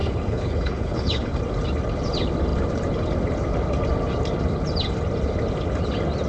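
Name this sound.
birds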